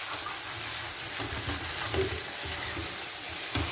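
Mutton pieces in green masala sizzling in oil in a nonstick pan, the oil separated out at the end of the frying, with a spatula stirring and knocking against the pan a few times.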